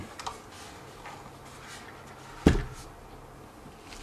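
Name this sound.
drone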